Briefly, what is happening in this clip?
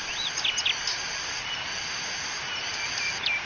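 Tropical garden ambience: a steady high-pitched insect drone that pulses on and off.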